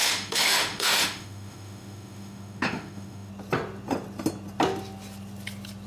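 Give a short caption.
Caked grass clippings and dirt being scraped off the underside of a lawn mower deck.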